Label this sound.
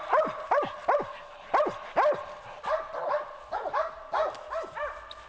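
dog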